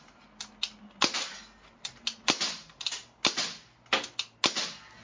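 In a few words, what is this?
air rifle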